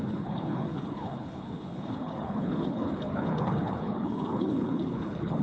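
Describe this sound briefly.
A pair of F-35 fighter jets flying over in formation, their F135 turbofans making a low, rough jet rumble that swells and eases a few times.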